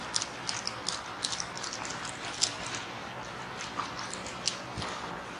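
Writing on a board: short, irregular scratchy strokes and taps, several a second.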